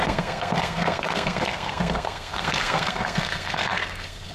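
A plastic cup and gloved hands scooping through wet chopped fruit in a large acrylic tub, giving an irregular run of wet squelches, clicks and plastic knocks that eases off near the end.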